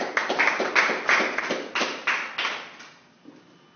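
A small audience applauding: a handful of people clapping irregularly, fading out about three seconds in.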